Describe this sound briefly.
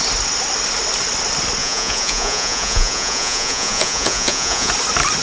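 Steady high-pitched drone of insects.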